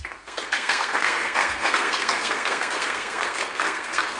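Audience applauding, many people clapping at once; it starts a moment in and eases off slightly near the end.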